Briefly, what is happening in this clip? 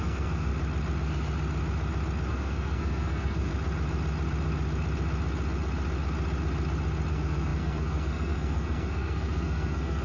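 Pakistan Railways ZCU-30 diesel-electric locomotive idling at a standstill, a steady deep engine drone.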